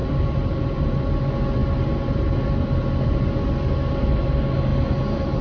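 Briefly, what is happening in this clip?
TIG (gas tungsten arc) welding arc burning with a steady hum while filler wire is fed into the root of an open V-groove joint in 3/8-inch plate.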